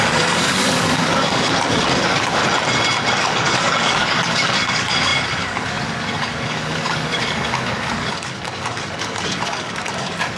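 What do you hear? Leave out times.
Hooves of a pair of harness horses clip-clopping on asphalt as they pull an antique horse-drawn fire engine, with a car engine running underneath.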